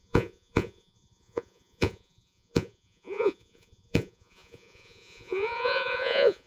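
Sharp knocks on a wooden board, about seven at uneven intervals, as the partly sawn piece is hit to break it off. A short vocal sound comes midway, and a long held vocal note near the end is the loudest thing heard.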